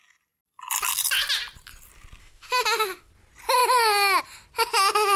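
A short slurping, chewing eating sound about a second in, then four short, high-pitched baby-like giggles with bending pitch, the sounds given to a baby doll being fed spaghetti.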